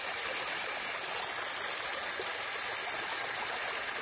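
Steady stream of water pouring from a miniature model pump's outlet pipe and splashing into a small tank.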